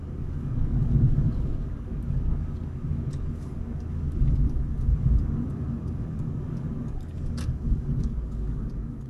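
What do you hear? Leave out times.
Acura RSX driving, heard from inside the cabin: a steady low rumble of engine and road noise that swells and eases with speed.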